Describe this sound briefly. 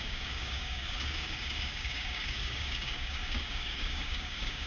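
Steel runners of a bobsled rumbling and hissing over the ice track at speed, a loud steady rush with a deep rumble underneath.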